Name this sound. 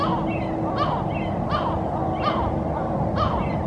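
gull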